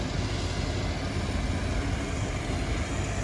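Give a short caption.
Steady outdoor building-site background noise: a continuous low rumble under a broad hiss, with no distinct knocks or events.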